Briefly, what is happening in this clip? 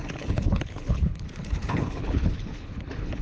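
Ragley Blue Pig hardtail mountain bike ridden down a dirt trail: tyres rumbling over the ground, with frequent clicks and rattles from the bike over the rough surface.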